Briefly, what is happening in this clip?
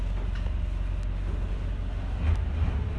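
Engine of a small passenger ferry running steadily, a loud low rumble mixed with rushing wind and water.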